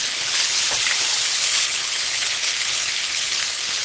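Sausage slices and boiled potatoes frying in a pan, a steady sizzle with a few faint ticks.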